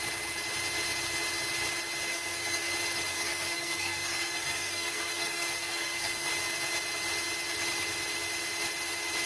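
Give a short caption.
Cordless drill running at a steady speed with a constant whine, its bit grinding into glass while water from a garden hose trickles over the cut.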